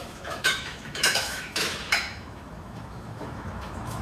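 Cutlery clinking against plates and serving dishes: about six sharp clinks in the first two seconds or so, then quieter.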